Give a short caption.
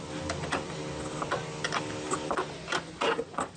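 Combination wrench clinking on a nut and metal backing plate as the nut is tightened onto a bolt through a plastic washing-machine tub: a run of short, irregular metal clicks and taps.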